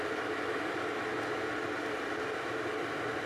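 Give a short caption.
Glass electric kettle, filled close to its 1.8 L max, heating water nearly to the boil: a steady rushing hiss.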